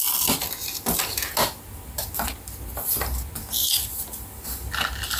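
Toy food pieces and small plastic dishes being handled and set down: faint, scattered light clicks and brief rustles, with a sharper click about one and a half seconds in.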